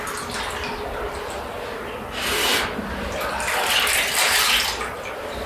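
Water splashing and sloshing around the legs of a person wading through the water of a flooded cave, louder in surges about two and a half seconds in and again around three and a half to four and a half seconds in.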